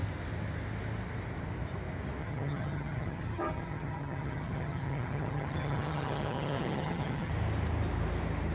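Steady road-traffic rumble with one short car-horn toot about three seconds in, and the noise swelling as a vehicle passes about two-thirds of the way through.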